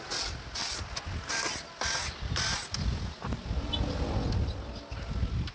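Electric screwdriver running in short bursts, about two a second, as it backs the screws out of an amplifier's metal back panel. Then comes a run of low knocks and clatter as the amplifier chassis is handled and lifted out.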